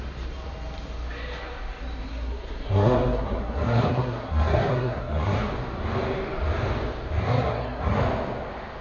Fongshan, Kaohsiung - Da Dong Art Center
高雄市 (Kaohsiung City), 中華民國